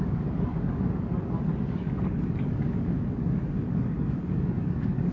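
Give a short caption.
Airbus A330 jet engines running with a steady low rumble during takeoff and climb-out.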